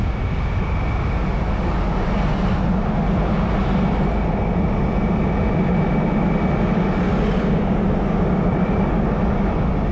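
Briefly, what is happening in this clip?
A car driving along.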